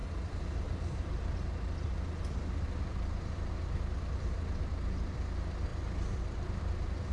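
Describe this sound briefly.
Steady low rumble of a car driving through town traffic: engine and tyre noise.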